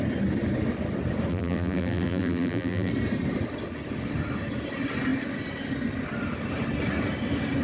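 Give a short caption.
Freight train of loaded flatcars rolling past close by: a steady rumble and clickety-clack of steel wheels over the rail joints, with several sharp clanks.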